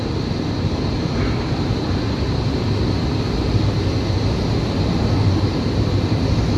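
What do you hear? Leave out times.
Berlin S-Bahn class 480 electric multiple unit approaching and pulling in alongside the platform. Its running noise grows steadily louder as it nears.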